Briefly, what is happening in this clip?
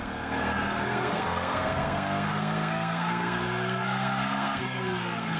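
Porsche 718 Cayman GT4 RS Clubsport's flat-six heard from inside the cockpit.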